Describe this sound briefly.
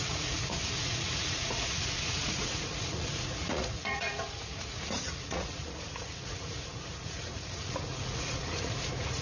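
Chicken pieces sizzling and frying in a nonstick wok as they are stirred with a wooden spatula, a steady frying hiss throughout.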